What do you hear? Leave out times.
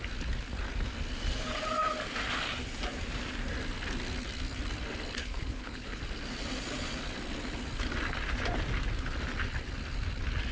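Wind buffeting a helmet- or body-mounted action camera's microphone, with mountain-bike tyres rolling over a dirt trail during a fast descent. Occasional knocks and rattles from the bike over bumps.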